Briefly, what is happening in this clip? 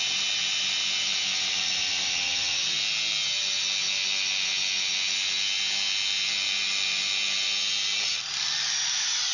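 Electric angle grinder running continuously with a loud, steady high-pitched whine.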